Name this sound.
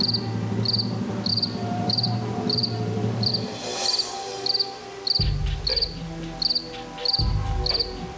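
cricket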